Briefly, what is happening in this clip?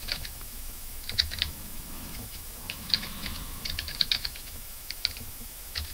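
Computer keyboard typing, faint, in short runs of keystrokes with brief pauses between.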